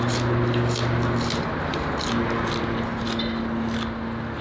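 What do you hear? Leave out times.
Forks clinking and scraping against plates during a meal.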